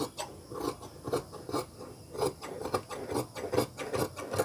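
Large tailor's shears snipping through a layer of fabric, a run of short, soft snips about two a second, as a curved sleeve facing is cut out.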